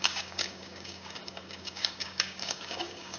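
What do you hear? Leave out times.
A small packet of Kinder Surprise toy parts and its paper slip being handled and opened: light crinkling with short sharp clicks scattered throughout.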